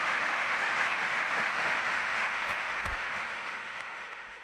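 Audience applauding, a dense, steady clapping that tapers off in the last second or two and then cuts off abruptly.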